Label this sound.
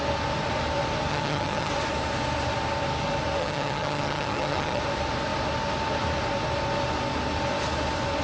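ship machinery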